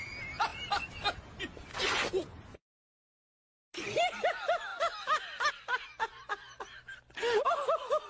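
A few clicks and knocks, then a second of dead silence, then a person laughing in rapid high-pitched squeaks, about four a second.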